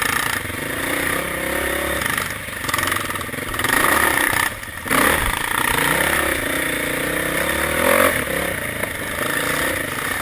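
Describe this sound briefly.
Off-road dirt bike engine being ridden, its revs rising and falling with the throttle.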